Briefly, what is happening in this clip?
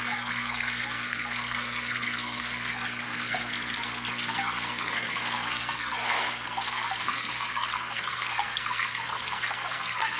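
Water sheeting down the mirror face of a marble wall fountain and falling into its pebble-filled basin: a steady, even trickling splash.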